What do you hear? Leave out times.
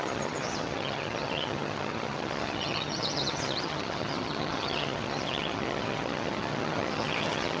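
Outdoor ambience of brushy woodland edge: a steady soft hiss with scattered short, high chirps and calls of small birds throughout.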